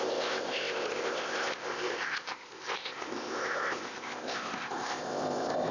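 Skateboard wheels rolling over an asphalt driveway, with a few sharp clicks along the way and a brief lull a little past the middle.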